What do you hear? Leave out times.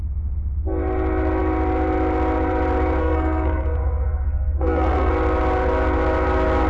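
CN freight diesel locomotive horn sounding the grade-crossing signal: two long blasts, a short one.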